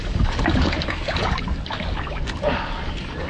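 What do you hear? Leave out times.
Water splashing at the side of a small fishing boat as a big oilfish is brought in.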